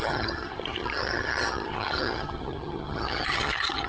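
Baitcasting-style fishing reel being cranked fast on a crankbait retrieve, with a quick run of sharp clicks near the end.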